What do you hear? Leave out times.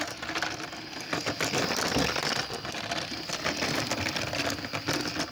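Battery-powered toy model train running along its plastic track: a small motor whining at a steady high pitch over a dense, fast clicking rattle of wheels and gears.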